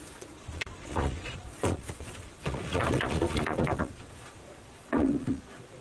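Wooden poles knocking and clattering against each other and the bed frame as they are handled and laid in place: a few separate knocks, a busy run of clatter in the middle, and one sharp knock, the loudest, about five seconds in.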